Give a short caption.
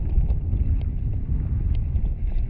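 Mountain bike rolling fast down a dirt trail, heard from a camera on the rider's helmet: a steady low rumble of wind and knobbly tyres on the ground, with scattered clicks and rattles from the bike and the Fox Proframe RS full-face helmet, which rattles over the bumps.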